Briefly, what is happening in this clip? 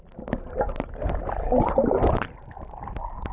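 Muffled underwater sloshing and bubbling, heard through a camera submerged in a creek as a person dives in and thrashes about, with scattered sharp knocks.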